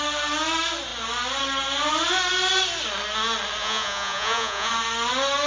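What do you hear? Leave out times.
Small nitro RC engine of a 1/16 Sportwerks Chaos buggy running hard on the track. It revs up and backs off over and over.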